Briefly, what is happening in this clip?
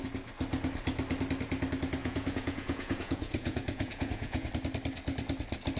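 1992 Kawasaki KLR 650's single-cylinder four-stroke engine running just after a first start on choke.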